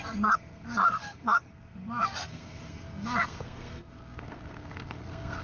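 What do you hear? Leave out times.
Canada goose honking.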